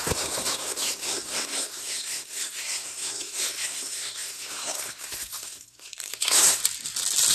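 Crinkling and rustling of a diamond painting canvas's clear plastic cover film and paper as it is unrolled from its paper tube and flattened by hand. The handling goes on with small crackles, pauses briefly near the end, then comes back louder.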